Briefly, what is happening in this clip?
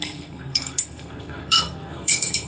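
Ice cubes clinking against glass as they are taken from a glass jar and dropped into a tall drinking glass.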